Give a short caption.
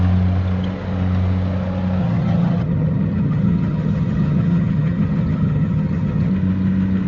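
Kubota DC-70 Plus rice combine harvester running as it cuts and threshes: a steady low diesel engine hum under a broad noise from the cutting and threshing machinery.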